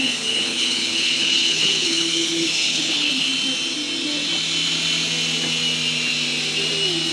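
Toy RC helicopter flying, its small electric motors giving a steady high whine over a lower rotor hum that rises and falls a little in pitch as the throttle changes.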